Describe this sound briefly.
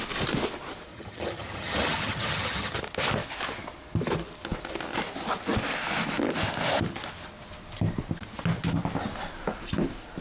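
Plastic wrapping crinkling and rustling as a pair of trainers is unwrapped, in irregular handling bursts with a few sharp knocks.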